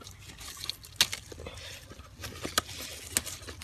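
Soft rustling and a few sharp clicks as a hand moves among gotu kola leaves in a planter, over a low steady rumble.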